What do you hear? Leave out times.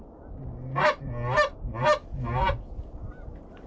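Canada goose honks.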